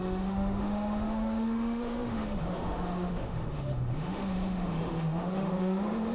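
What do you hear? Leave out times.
Citroën Saxo rally car's engine heard from the cockpit, held high in the revs, its pitch dropping sharply and climbing back several times as it lifts off and pulls again through the bends.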